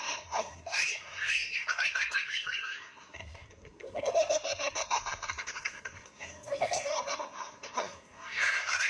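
A toddler laughing loudly in several bouts, with short breaks between them.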